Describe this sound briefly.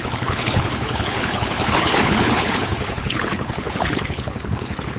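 Steady low hum of a boat's motor under the rush of wind on the microphone and water around the hull.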